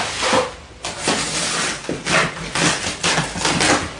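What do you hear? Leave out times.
Rummaging through cardboard moving boxes: irregular rustling, scraping and knocking as cardboard flaps and the packed clothes and items inside are pulled about and shifted.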